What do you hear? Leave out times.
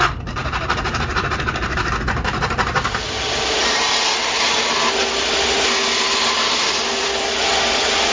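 Stop-start tool noise for the first two-thirds.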